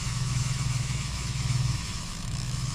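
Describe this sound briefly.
Boat's outboard motor running steadily at low speed, a low even hum.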